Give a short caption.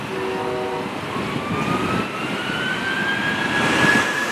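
Airbus A320 jet engines spooling up for takeoff.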